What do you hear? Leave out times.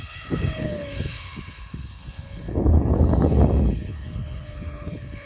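Eachine Micro Skyhunter's electric motor and 6045 propeller making a steady whine in flight, its pitch wandering slightly up and down.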